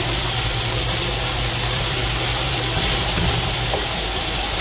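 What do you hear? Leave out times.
Diced potatoes frying in oil in a nonstick pan, a steady sizzle.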